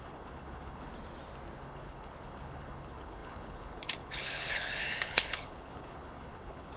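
Instant camera taking a picture: a shutter click, then the motor whirring for about a second as it ejects the print, ending in two sharp clicks.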